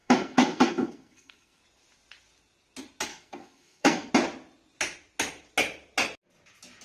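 Hammer blows in quick runs of three or four strikes, about three a second, with short pauses between the runs, as a wooden batten is fixed to a wall.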